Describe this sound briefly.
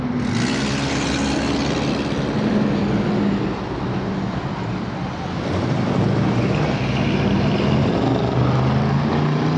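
Road traffic.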